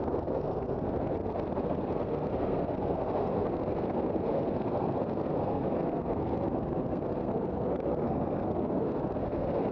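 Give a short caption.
Steady wind rush over the microphone of a Honda CB400 Super Bol d'Or motorcycle riding along, with the bike's engine running under the wind.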